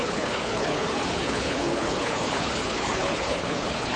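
Steady rush of running water, an even unbroken noise.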